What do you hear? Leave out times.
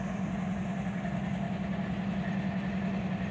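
Idling CSX diesel-electric locomotive running steadily.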